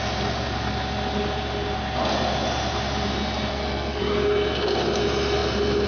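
Concrete mixer truck's engine running steadily while its drum turns and discharges concrete down the chute, with brief louder noisy surges about two and four and a half seconds in.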